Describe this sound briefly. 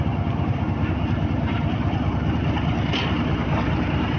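Pakistan Railways GEU-40 diesel-electric locomotive running with a steady drone as it pulls the train away, with the passenger coaches rumbling past on the rails.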